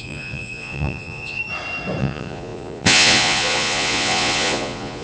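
Keikyu 1500 series electric train with a Mitsubishi VVVF inverter: the inverter's high tones fade out, then a little past halfway a sudden loud hiss of compressed air from the train's pneumatic system lasts under two seconds.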